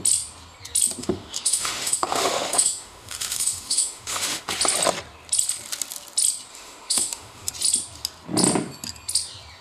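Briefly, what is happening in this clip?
Handfuls of sandy soil mix scooped from a plastic tub, poured and rubbed into a terracotta pot, in a series of gritty swishes. Metal and glass bangles on the wrists clink with each movement.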